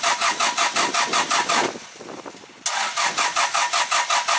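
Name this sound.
diesel engine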